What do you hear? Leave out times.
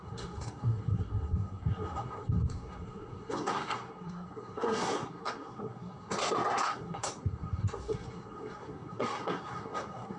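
Carrom being played on a wooden carrom board: about a dozen sharp clacks at irregular intervals as the striker is flicked into the coins and they knock against each other and the board's frame.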